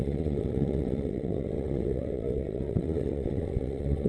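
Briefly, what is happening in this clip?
A 250 cc motorcycle engine running at low speed, heard from on the bike.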